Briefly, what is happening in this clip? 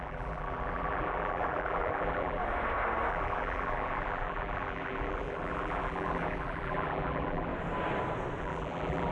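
Airbus A380-841 taking off, its four Rolls-Royce Trent 970 engines at takeoff thrust: a broad jet roar with a whining tone that slowly drops in pitch.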